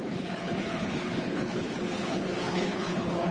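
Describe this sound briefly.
Racing pickup trucks' engines running hard at speed, several at once, their pitch rising and falling as the trucks brake, change gear and accelerate past.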